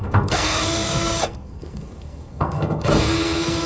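Cordless drill-driver with a T30 Torx bit running twice, about a second each, backing out the side-panel fasteners of a steel equipment cabinet.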